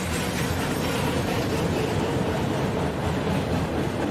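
Freight train's autorack and covered hopper cars rolling past on the rails: a loud, steady noise of wheels and car bodies with a low rumble underneath.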